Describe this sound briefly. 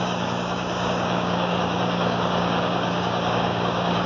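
Diesel engine of a crane truck running steadily, powering the truck-mounted knuckle-boom crane's hydraulics while a boat hangs from the hook.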